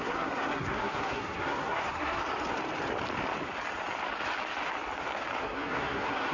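Steady rushing noise of a fat bike rolling along a packed snow trail, with wind buffeting the microphone.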